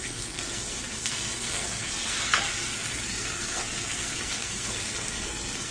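Fish fillets and citrus slices sizzling steadily in a hot frying pan, with one light tap about two seconds in.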